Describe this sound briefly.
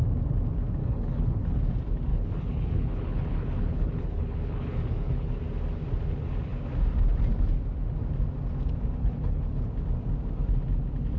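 Car engine and tyre noise heard from inside the cabin while driving on snowy, slushy roads: a steady low rumble with the engine note drifting up and down.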